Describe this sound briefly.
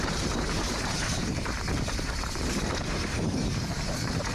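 Steady wind rush over the microphone mixed with a rough, continuous rattle and rumble of a mountain bike descending a steep, rutted dirt trail.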